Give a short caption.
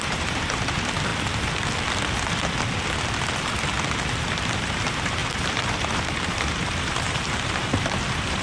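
Heavy rain falling steadily on a tarp.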